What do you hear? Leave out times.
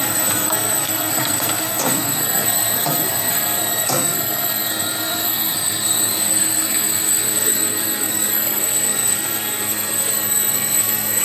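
Automatic bottle filling and capping line running.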